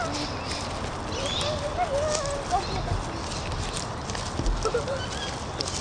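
Footsteps crunching on dry eucalyptus bark and leaf litter as a group walks, irregular and overlapping. Scattered high, wavering calls sound over them.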